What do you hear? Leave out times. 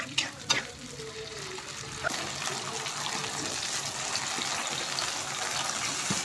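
Metal spatula stirring and scraping a spice paste frying in oil in a wok, with many sharp clicks of the spatula against the pan over a soft sizzle.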